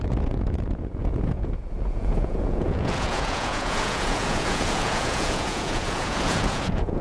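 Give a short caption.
Wind rushing over the microphone of a moving motorcycle, over a steady low rumble from the Honda Varadero 1000 on a gravel road.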